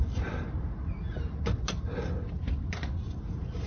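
Small plastic clicks and snaps from a BMW E46 coolant level sensor being twisted and popped out of and into its socket, the two sharpest clicks close together a little under two seconds in, over a low steady hum.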